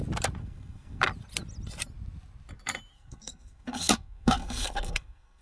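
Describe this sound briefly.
Clicks, knocks and scrapes of a Fire-Maple camping stove cook kit being handled on a wooden picnic table, as the metal pot, lid and gas canister are taken apart and fitted together. Wind rumbles on the microphone underneath.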